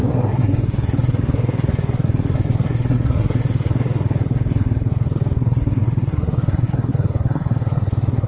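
Motorcycle engine running at a steady speed while being ridden, with an even, rapid throb.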